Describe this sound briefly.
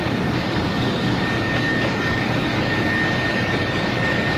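Ship's engine room machinery running: a loud, steady mechanical noise with a thin high whine held over it.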